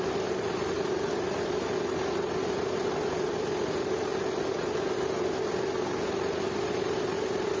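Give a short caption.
Jiangdong 8 hp single-cylinder diesel engine running steadily, belt-driving a dry-coffee-bean huller.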